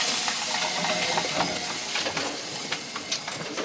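Mini flour mill / grinding machine whirring, its noise slowly fading, with scattered clicks and rattles of grain.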